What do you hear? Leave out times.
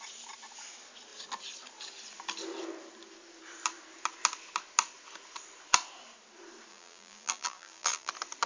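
Screwdriver tip and small parts clicking and tapping against the metal hard-drive caddy and plastic chassis of an opened HP Mini notebook. The clicks come in quick, irregular runs.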